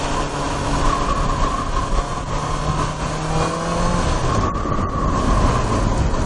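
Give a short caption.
Honda CBR650R's inline-four engine pulling the bike along a road.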